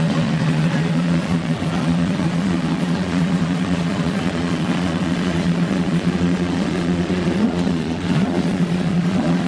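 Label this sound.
race car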